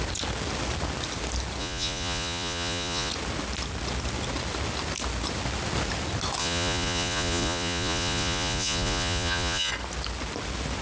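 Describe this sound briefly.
A person eating noodle soup: slurping and chewing noodles, with about a dozen sharp clinks of a metal spoon and fork against the bowl, each ringing briefly. The clinks are the loudest sounds.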